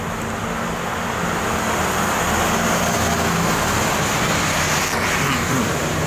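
Road traffic: a motor vehicle's engine hum and road noise swell as it passes, loudest about midway, then ease off.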